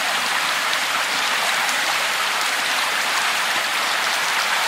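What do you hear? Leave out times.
A steady, even hiss like falling rain, with no breaks or changes.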